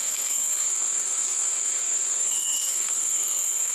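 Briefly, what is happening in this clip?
Steady, high-pitched drone of forest insects.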